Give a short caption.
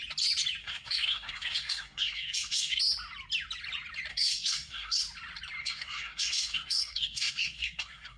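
Budgerigars chattering without a break, a dense warble of overlapping chirps with many sharp squawks.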